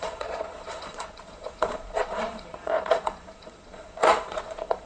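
Light taps, clicks and rustles of things being handled on a table, with one sharp clack about four seconds in.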